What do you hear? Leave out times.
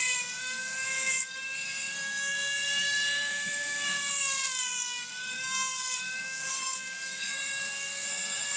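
Flexible-shaft rotary carving tool spinning a bit into wood: a high motor whine that wavers and dips in pitch as the bit is pressed into the work, over a gritty grinding of the bit in the wood.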